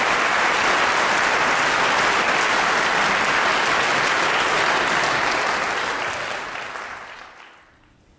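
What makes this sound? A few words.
audience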